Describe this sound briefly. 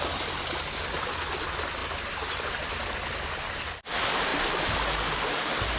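Steady rush of water churning and foaming where flow pours into a small creek.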